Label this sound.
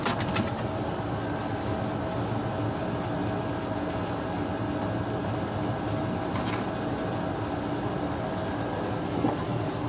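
background hum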